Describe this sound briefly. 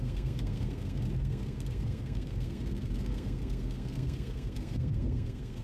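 Heavy rain falling on a car's roof and windshield, heard from inside the cabin, over the steady low rumble of the engine and tyres on a wet road.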